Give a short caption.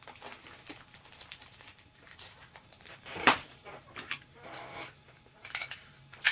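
Thin plastic comic-book bag crinkling and crackling in irregular bursts as a comic and its backing board are handled and slid in, with a few sharp snaps of the plastic.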